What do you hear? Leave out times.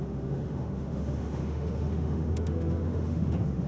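Ford Fiesta's engine and road noise heard from inside the cabin as a low, steady rumble, growing louder as the car gathers speed.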